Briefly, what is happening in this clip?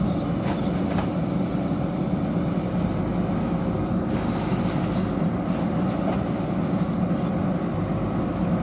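JCB 3DX backhoe loader's diesel engine running steadily under load as the backhoe works.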